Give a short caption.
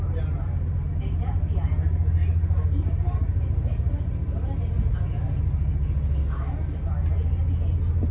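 A tour boat's engine running with a steady low hum, heard from inside the passenger cabin.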